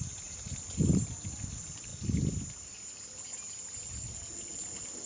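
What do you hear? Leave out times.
Cicada buzzing, a steady, shrill high-pitched drone without a break.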